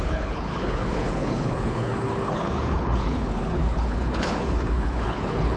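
A loud, steady rumbling din with a heavy low end: camera handling and clothing rubbing on the mic while a climbing harness is fastened. A sharp click comes about four seconds in.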